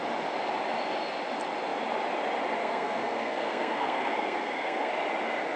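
Loaded double-deck car-carrier wagons of a freight train rolling past on the rails: a steady, unbroken rumble and clatter of wheels on track.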